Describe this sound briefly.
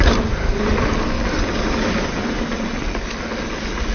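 Trek Fuel EX 8 full-suspension mountain bike ridden fast along a dirt trail. Wind rumbles steadily on the GoPro's microphone under tyre noise and rattling from the bike.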